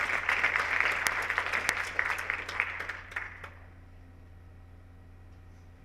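Audience applauding, dense clapping that fades out about three seconds in, leaving a steady low hum.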